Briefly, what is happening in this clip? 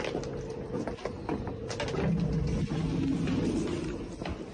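Commuter train running.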